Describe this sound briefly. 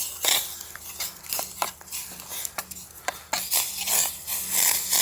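A spoon stirring soup in a soot-blackened metal camp pot, with irregular scrapes and clinks against the pot's sides.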